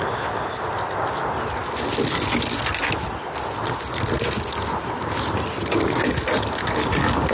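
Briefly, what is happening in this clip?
Scattered clicks, rattles and scrapes of a plastic Hot Wheels launcher and die-cast toy cars being handled and rolled along weathered wood.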